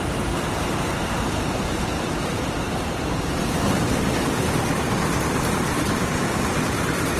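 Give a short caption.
Malkit 997 combine harvester's engine and machinery running steadily while it unloads paddy grain through its spout.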